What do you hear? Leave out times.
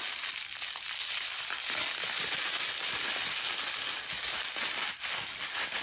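Plastic wrapping and crumpled packing paper crinkling and rustling as they are handled in a cardboard box, with a few sharper crackles.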